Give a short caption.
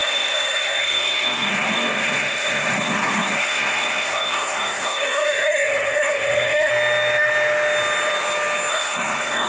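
Dirt Devil Simpli Stick stick vacuum running steadily while being pushed over the floor: a constant motor whine over rushing suction air.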